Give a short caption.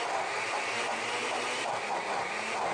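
Countertop blender motor running on a thick load of cooked white beans, its whine dipping and rising as the dense paste drags on the blades.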